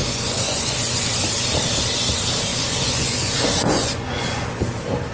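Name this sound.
cooking spray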